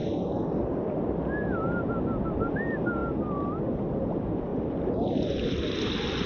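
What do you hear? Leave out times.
Fast river water rushing around a whitewater kayak, with wind on the microphone.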